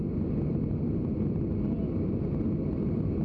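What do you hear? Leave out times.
Airliner cabin noise during the climb after takeoff: a loud, steady, deep rumble of jet engines and rushing air heard from inside an Airbus A320, with a faint high whine over it.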